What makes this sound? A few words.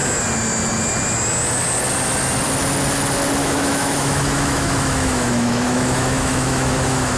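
RC airplane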